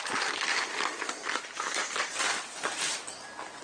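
A bundle of pencils being slid back into a printed paper sleeve: quiet rustling with many small clicks and taps, thinning out near the end.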